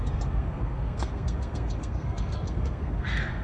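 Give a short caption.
Tree squirrel making a long, irregular series of short, sharp chucking clicks while flicking its tail, the scolding alarm calls of an agitated squirrel.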